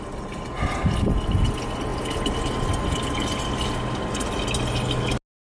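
Drinking-water vending machine running, water pouring into a large plastic bottle with the machine's pump humming steadily, after a few knocks between a half and one and a half seconds in. The sound cuts off abruptly shortly before the end.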